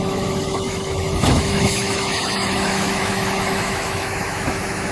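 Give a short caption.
Rear-loader garbage truck's packer running, the engine and hydraulics giving a steady hum while the compactor blade sweeps down onto inflatable vinyl toys in the hopper.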